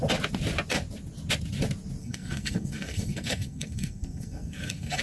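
A handful of light clicks and taps from hands working pitha dough and a plastic pitha mould against a steel plate. The loudest tap comes about a second in.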